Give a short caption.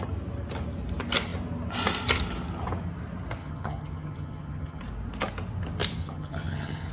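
O gauge model train running on three-rail track: a steady low hum with many irregular light clicks and ticks.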